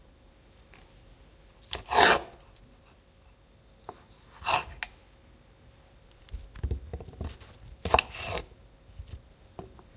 VEGETABLES CUTTING - 3
Sound of someone who is cutting vegetables (chicory). Sound recorded with a ZOOM H4N Pro.
Son de quelqu’un qui coupe des légumes (endive). Son enregistré avec un ZOOM H4N Pro.
cut, knife, slice, couteau, eat, cook, legumes, kitchen, legume, nourriture, vegetable, cooking, food